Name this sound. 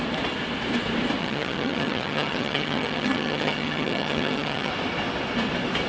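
train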